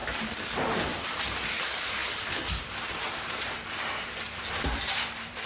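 A Smooth Collie puppy scuffling with a black fabric bag, its paws on a wooden floor: light rustling and three soft thumps spread through, over a faint steady hum.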